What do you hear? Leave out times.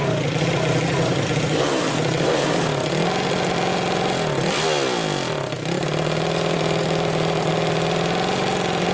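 Four-stroke 120cc drag-racing underbone motorcycle engine idling while staged to launch.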